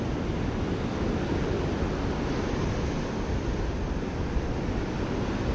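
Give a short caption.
Small surf breaking and washing up the sand at the water's edge, with wind on the microphone.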